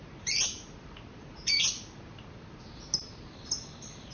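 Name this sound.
lovebird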